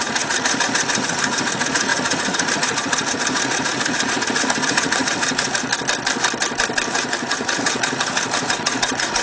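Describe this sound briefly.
Electric Singer 99K sewing machine running at speed, its needle stitching steadily through a thick leather strap in a fast even rhythm.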